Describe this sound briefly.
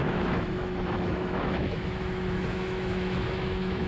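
20 hp Evinrude outboard running at speed on a small hydroplane.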